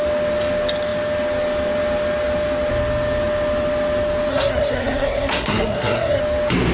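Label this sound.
welder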